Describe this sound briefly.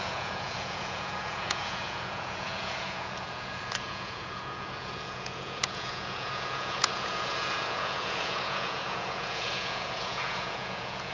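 BNSF diesel-electric freight locomotives and a long string of steel coal hoppers passing on a mountain grade.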